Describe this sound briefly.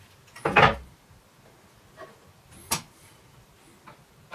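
Irregular knocks, clicks and scraping as an old bookshelf speaker is taken apart by hand: its plastic front panel, driver, screwdriver and screws are handled and set down on a chipboard board, with several sharp knocks spread through.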